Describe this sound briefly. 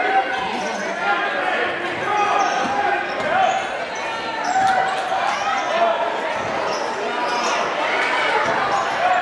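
Basketball dribbled and bouncing on a hardwood gym floor under the steady talk and calls of spectators and players, echoing in a large gymnasium.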